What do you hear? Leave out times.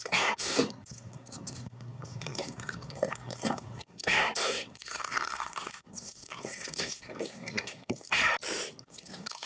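Close-miked biting and chewing of soft candy: wet mouth sounds and crisp bites in irregular bursts.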